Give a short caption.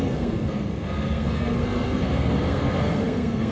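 Paccar 12.9-litre inline-six diesel in a Kenworth T700 semi truck running, its revs climbing and dropping back several times.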